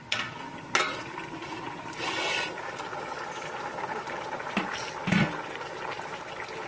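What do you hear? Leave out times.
Fish curry boiling hard in a large aluminium pot, a steady bubbling, with scattered short knocks.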